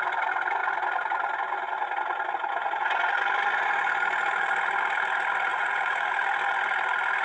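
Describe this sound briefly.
Sound decoder in a Bachmann OO-gauge class 37 model locomotive playing a recorded English Electric diesel cold start through its small speaker. A few short bursts come first.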